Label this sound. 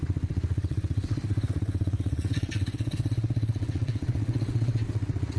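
motorcycle engine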